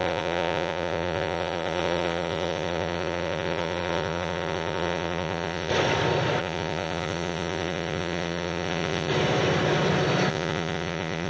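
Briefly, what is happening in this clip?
Four diesel-electric locomotives working hard as they haul a freight train up a curve, a loud steady engine drone with a mix of held tones.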